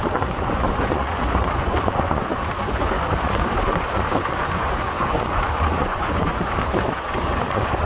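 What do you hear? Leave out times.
Indian Railways passenger train running at speed, heard with the microphone out of the coach window: a steady rush of wind buffeting over the rumble of the wheels on the track.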